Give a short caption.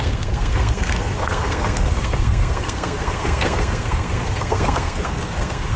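Outdoor wind rumbling on the microphone, with scattered light clicks and knocks.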